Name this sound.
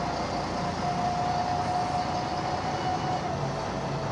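bus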